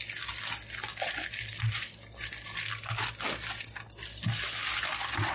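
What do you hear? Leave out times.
Plastic mailer bag crinkling and tearing as a cardboard box is pulled out of it, with many sharp crackles.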